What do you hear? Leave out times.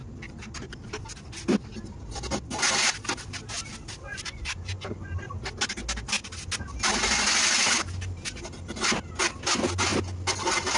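Hand saw cutting a wooden board in runs of back-and-forth strokes, with scattered knocks and clatter of wood being handled between the runs.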